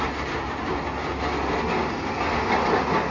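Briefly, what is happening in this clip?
Toy crawler bulldozer running on gravelly ground: a steady, loud rumbling clatter of its small motor and plastic tracks. It cuts in and off abruptly.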